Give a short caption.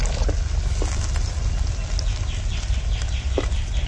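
Chopped shallots frying in hot oil in a clay pot over a wood fire: a steady sizzle with scattered small pops.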